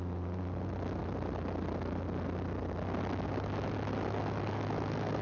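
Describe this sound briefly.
Piston engine of a light aircraft droning steadily at cruise, with rushing air noise, heard from the aircraft flying alongside the glider.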